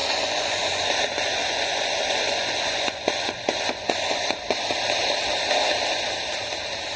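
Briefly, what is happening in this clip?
Steady radio static from a hacked Radio Shack 12-587 radio sweeping through stations, played out through the speaker of an IDC Direct Linc FX ITC device.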